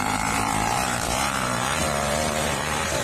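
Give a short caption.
Dirt-bike engine revving, its pitch rising and falling over and over.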